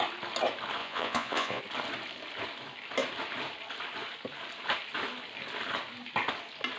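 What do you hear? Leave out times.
Raw chicken giblets being mixed by hand with seasoning in a pot: a continuous wet crackling and squelching broken by many small sharp clicks.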